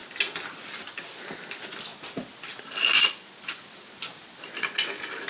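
Wooden toy trains and track pieces clicking and clacking as they are pushed and handled, in a loose string of light taps with one louder clack about three seconds in.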